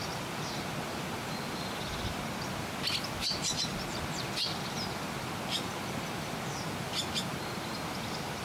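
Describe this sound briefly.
Barn swallow nestlings calling from their mud nest. Scattered short, high chirps.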